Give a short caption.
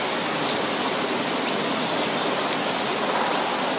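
Small forest stream running over rocks with a steady rushing, while birds chirp and call on and off above it.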